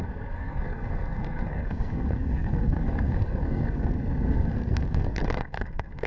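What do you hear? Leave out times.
Mountain bike ridden over a rough dirt and rock trail, heard from a bike-mounted camera: a steady rumble of wind on the microphone and tyres on dirt, with frequent sharp rattles and knocks from the bike over the bumps. A thin steady tone runs underneath.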